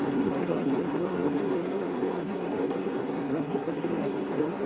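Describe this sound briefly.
Electric countertop blender (mixer-grinder) blending pomegranate seeds into juice.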